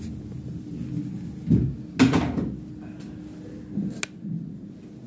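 Handling and movement noises: a couple of soft knocks, a short scraping rustle about two seconds in, and a sharp click about three and a half seconds in, over a faint steady hum.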